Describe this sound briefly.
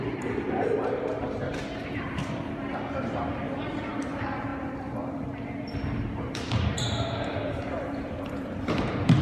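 A soccer ball being kicked and bouncing on a hard indoor floor, many scattered knocks in a large hall, over a murmur of players' voices. Short high squeaks come now and then, and a steady low hum runs underneath.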